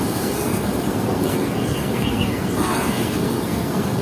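Rural outdoor ambience: a steady low rumble with two short, faint chirps about halfway through.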